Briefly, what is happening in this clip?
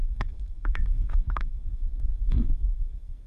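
Muffled sound of a camera submerged in water: a low rumble of moving water with many irregular clicks and knocks against the camera housing.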